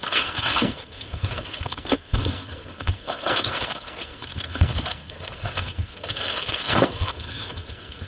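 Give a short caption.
Irregular clicks, scrapes and rustling from gloved hands working on a laptop's screen assembly, prying off the plastic bezel and handling the LCD panel.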